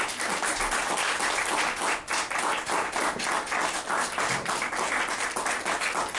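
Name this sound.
audience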